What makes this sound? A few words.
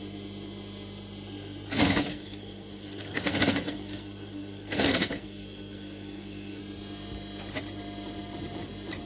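sewing machine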